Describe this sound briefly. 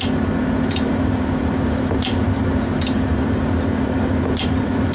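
Relay in a Sweet 16 CB linear amplifier clicking as the amp is keyed and unkeyed.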